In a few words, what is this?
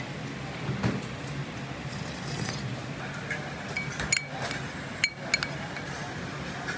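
dishes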